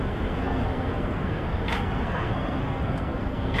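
Steady outdoor background noise with faint distant voices and two faint clicks, one in the middle and one near the end.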